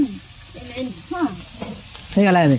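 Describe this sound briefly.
Pieces of sea crab frying in oil in a metal wok, sizzling faintly while a metal spatula stirs them. Short bursts of voice break in a few times.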